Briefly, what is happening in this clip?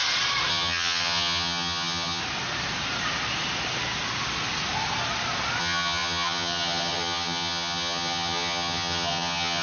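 Ambience of a large indoor play hall: scattered distant voices over a steady low hum.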